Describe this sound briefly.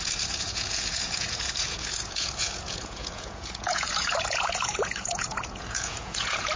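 Shallow river water trickling and splashing as a freshwater mussel shell is dipped and rinsed at the bank, in irregular clusters of small splashes and drips.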